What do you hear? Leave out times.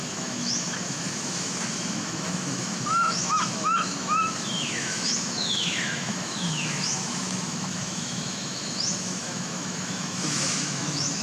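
Forest ambience: a steady high insect drone with scattered short chirps.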